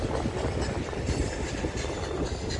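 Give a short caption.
Outdoor city ambience: a steady low rumble of road traffic with scattered irregular clicks and knocks.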